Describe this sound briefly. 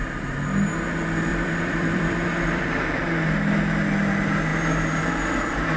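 Caterpillar 773E haul truck's diesel engine pulling away loaded. Its note steps up and down in pitch and grows louder as the truck comes close, with the Komatsu PC2000 excavator's diesel running behind it.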